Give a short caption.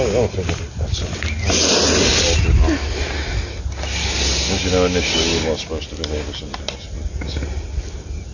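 Indistinct low voices with rustling and handling noise over a steady low rumble.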